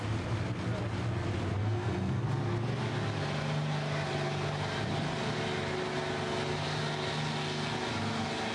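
Street-class diesel pickup truck engine running hard under load on the pull, its drone stepping up in pitch about two seconds in and then holding steady.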